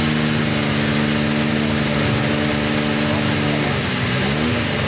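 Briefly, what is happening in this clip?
The McLaren MP4/2B's TAG-Porsche 1.5-litre turbocharged V6 idles steadily in a stationary car.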